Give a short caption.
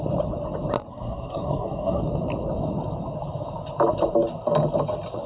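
Underwater sound in a swimming pool: a steady hum with scattered sharp clicks and knocks.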